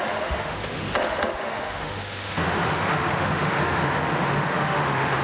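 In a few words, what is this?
noise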